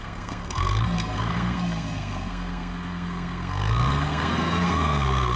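Kubota M6040SU tractor's diesel engine revving as it strains to pull a loaded rice-sack trailer out of deep mud. It revs up about half a second in, eases back, then revs harder about three and a half seconds in and holds high near the end.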